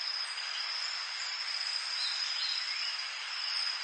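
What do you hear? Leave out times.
Tropical night insect chorus: a steady, unbroken high cricket trill over a dense hiss of many insects calling together.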